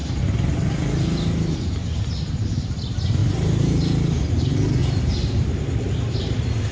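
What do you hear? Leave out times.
Steady low traffic rumble.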